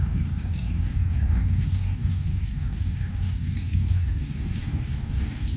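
Wind buffeting the microphone outdoors: a steady, uneven low rumble with a faint high hiss above it.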